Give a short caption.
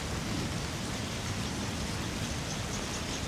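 Light rain falling on trees, a steady patter of drops.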